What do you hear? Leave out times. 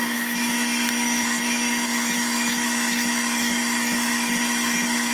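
Bridgeport milling machine running, its spindle driving a twist drill into bar stock: a steady machine whine with several fixed tones.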